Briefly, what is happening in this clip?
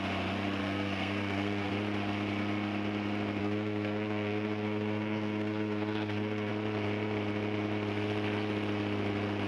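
Car engine and road noise heard from inside the cabin while driving.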